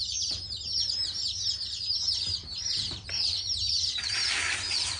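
A brood of baby chicks peeping nonstop, many short, high, falling chirps overlapping, with light pecks and scratches on newspaper. About four and a half seconds in, a brief rustling hiss as chick feed is poured in among them.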